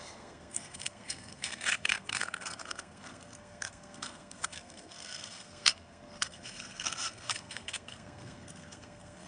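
Metal spoon scraping and clicking against the inside of a spiny sea urchin shell while scooping out its soft filling: a run of short irregular clicks, thickest about one and a half seconds in, then scattered.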